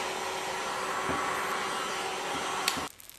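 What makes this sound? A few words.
heat gun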